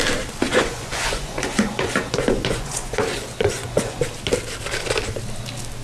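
A stir stick scraping and knocking inside a plastic mixing cup, scooping out thick, half-expanded two-part foam. It comes as a run of irregular short scrapes and taps.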